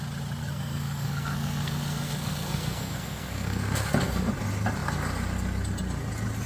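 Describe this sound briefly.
Toyota Hilux 4WD engine working under load on a steep, rutted climb, the revs rising and falling with the throttle, with a few sharp knocks along the way.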